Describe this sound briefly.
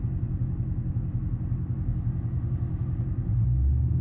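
Dodge Charger's HEMI V8 on headers and straight pipes, heard from inside the cabin: a deep, steady exhaust rumble at low speed.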